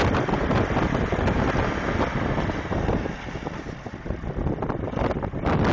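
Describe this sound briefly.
Wind buffeting the microphone in gusts.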